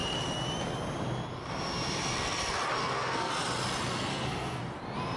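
Stock 3800kV brushless motor of an HBX 901A RC buggy, running on 2S, whining high and steady at full throttle on a top-speed run. A louder rush of noise comes about three seconds in.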